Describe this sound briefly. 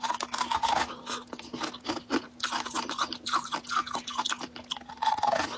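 Crunching and chewing of coloured ice: a dense run of crisp cracks and chews. A faint steady low hum runs underneath.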